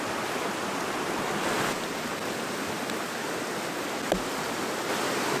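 Steady rushing of a forest creek, with a single sharp knock about four seconds in.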